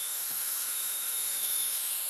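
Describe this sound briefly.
Electric drill spinning a red abrasive wheel against carved wood: a steady motor whine over the hissing scrub of the wheel on the wood, its pitch wavering slightly as the wheel is worked into the carving.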